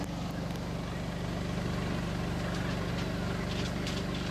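A steady idling engine hum over the rushing of tidal-bore floodwater surging across the ground, with a few short splashy crackles near the end.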